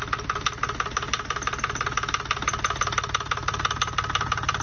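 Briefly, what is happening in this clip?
A few scattered clicks.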